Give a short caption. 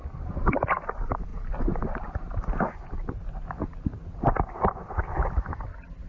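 Muffled water noise from a camera held under the lake's surface: a steady low rumble and sloshing with irregular knocks and clicks against the camera.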